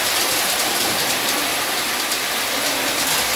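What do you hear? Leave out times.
Model trains running on the track, a Hornby HST and a Bachmann Class 45 hauling freight wagons.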